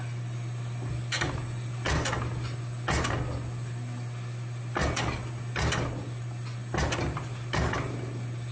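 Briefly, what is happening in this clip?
Upper die of a forging hammer striking red-hot steel held in tongs on the bottom tool.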